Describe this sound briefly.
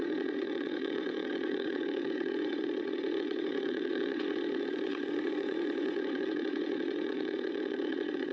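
Echo CS-440 EVL two-stroke chainsaw engine running steadily at idle, with no revving.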